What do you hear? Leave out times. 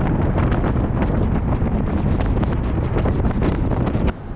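Wind buffeting the microphone as a loud, even roar.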